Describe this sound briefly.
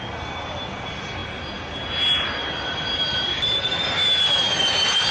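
Jet aircraft engines in several clips.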